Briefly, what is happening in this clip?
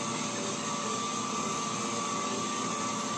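Random orbital sander with a dust-extraction hose running steadily with a high whine, sanding a plastic car-bumper moulding.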